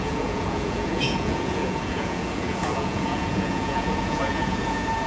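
Interior of a Kawasaki-CRRC Sifang C151B metro train standing at a platform with its doors open: a steady hum of the idling train's on-board equipment with a constant high tone through it. A couple of faint clicks sound near the middle.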